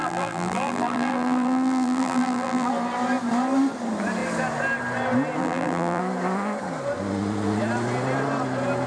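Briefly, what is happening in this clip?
Folkrace cars racing on a dirt track, several engines revving up and down repeatedly as the drivers lift and open the throttle through the corners.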